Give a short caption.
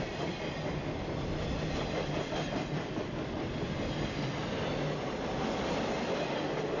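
Freight train rolling past close by: steady rumble of steel wheels on rail, with clickety-clack over the rail joints.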